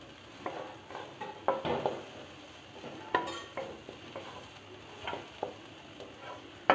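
Wooden spatula stirring and scraping mashed horse gram dal around a metal kadhai as it fries in mustard oil, with a light sizzle. The spatula knocks against the pan at irregular intervals, once more sharply about three and a half seconds in.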